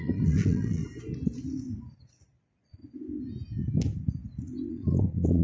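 Domestic pigeons cooing over a rough low rumble of noise on the phone's microphone. The sound cuts out for about a second near the middle.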